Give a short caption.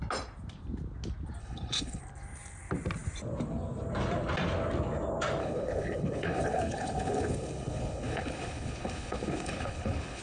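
Cooking sounds from a pot on an outdoor stove: a knife knocking on a wooden chopping board, grated carrot being scraped into a steaming pot, and watery simmering noise, with occasional sharp knocks.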